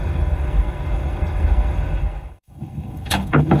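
Steady low background rumble that cuts off abruptly about two and a half seconds in. A sharp click follows near the end.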